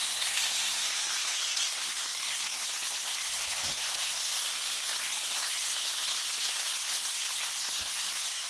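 Fish frying in hot oil in a pan, sizzling hard and steadily: the fire under it is giving too much heat.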